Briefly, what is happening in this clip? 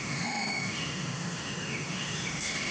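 Forest ambience: a steady high insect hum with many birds chirping in short, repeated notes, and a few sharp clicks.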